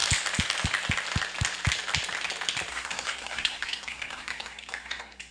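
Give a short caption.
Audience applauding.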